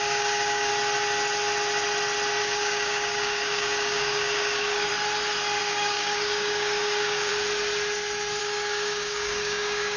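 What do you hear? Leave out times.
CNC router spindle milling aluminium with a carbide end mill on a Mostly Printed CNC: a steady high whine over a hiss.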